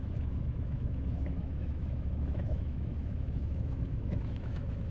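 Steady low engine rumble with a constant pitch, with a few faint clicks near the end.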